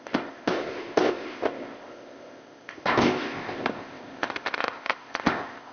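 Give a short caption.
Aerial firework shells bursting in quick succession.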